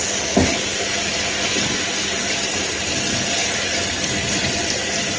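Kitchen tap running into a stainless steel sink as pork fillet is rinsed by hand under the stream, a steady splashing with one light knock under half a second in.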